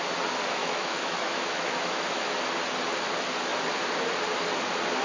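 Large electric livestock-barn fans running with a steady rushing noise.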